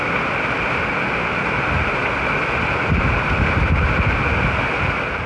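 Steady rushing of a river, with wind gusting on the microphone from about halfway through.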